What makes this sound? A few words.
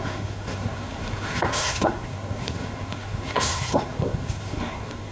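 flashcards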